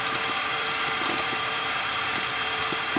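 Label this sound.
ratchet wrench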